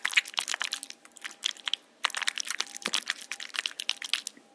Swirling in alien substance
This sound can be used for different kinds of mass being moved.
alien, glibber, asmr, weird, brain, closeup, porridge